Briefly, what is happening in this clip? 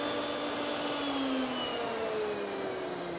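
Table-mounted router with a spiral bit running at full speed with a steady whine while a workpiece is fed into it for a stopped rabbet cut.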